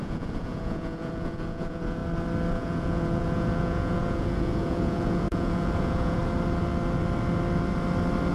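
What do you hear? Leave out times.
Triumph Street Triple 765 RS three-cylinder engine with a Yoshimura exhaust, first running at a steady pitch.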